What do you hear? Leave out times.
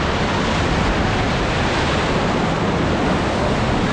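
Whitewater rapid rushing loudly and steadily around an inflatable raft, the river breaking in standing waves on every side.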